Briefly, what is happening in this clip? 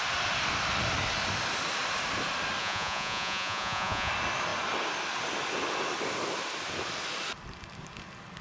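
Embraer E170's turbofan jet engines whining while it taxis.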